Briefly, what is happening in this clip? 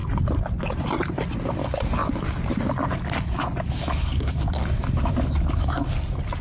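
A half-Arabian, half-Tennessee Walker filly foal eating soaked, mushy feed from a plastic feed tub.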